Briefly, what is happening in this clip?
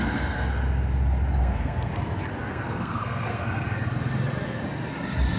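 Town street traffic.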